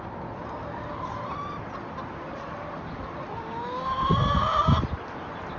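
Hens calling to ask for food: faint rising calls, then one long drawn-out rising call starting about three and a half seconds in, the loudest part. A few low thumps come with it and again near the end.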